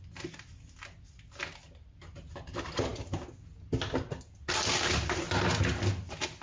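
Plastic packaging rustling and crinkling as it is handled, with a few light knocks of items set down on a table. The crinkling is loudest about four and a half seconds in, when a plastic bag is pulled out of a tray.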